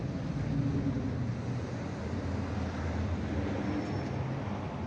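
Steady city street traffic noise from passing cars, with a low engine hum.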